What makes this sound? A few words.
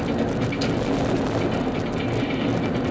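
car interior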